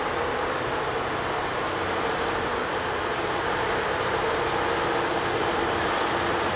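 Two X class diesel-electric locomotives powering up a grade with a heavy freight train, heard from a distance as a steady engine drone that grows slightly louder as they approach.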